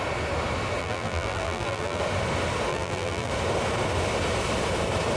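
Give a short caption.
Steam locomotive 498.104, a ČSD class 498.1 'Albatros', approaching with its train: a steady rumbling and hissing noise that grows slowly louder as it draws near.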